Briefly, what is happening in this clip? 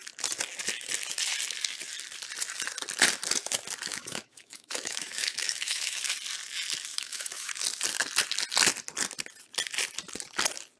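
Panini Prizm trading-card pack wrappers crinkling and tearing as packs are opened. The crackle is continuous, with a few brief pauses.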